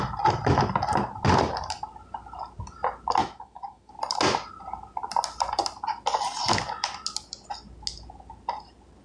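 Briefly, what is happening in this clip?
Cardboard toy box being handled and opened by hand: scattered clicks, taps and crinkly rustling of the packaging.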